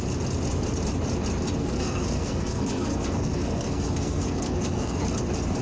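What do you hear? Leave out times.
Steady running noise of a Hitachi HBU-20 diesel-electric locomotive under way, heard from its cab: a constant low engine and wheel drone with light, irregular rattling clicks over it.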